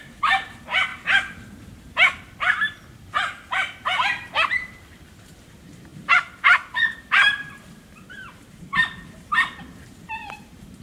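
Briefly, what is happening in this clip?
Podenco Andaluz hunting hound giving tongue in the scrub.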